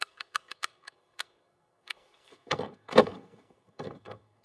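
Jammed Glock 19 pistol being worked by hand to free a round stuck in it: a quick run of small sharp metallic clicks, then heavier knocks as the pistol is pressed and pushed against a table, the loudest about three seconds in.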